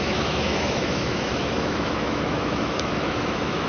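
Steady, even city street noise: a wash of traffic and background hum with no distinct events.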